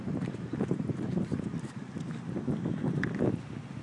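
Wind and handling noise rumbling on a phone's microphone as it is carried at a walk, with irregular knocks.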